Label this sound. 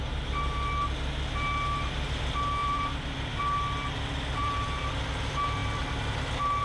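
reversing alarm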